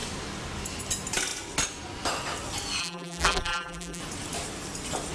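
Wire whisk clinking and scraping against a stainless-steel saucepan in quick, irregular strokes as butter is whisked into a beurre blanc reduction, over a steady background noise.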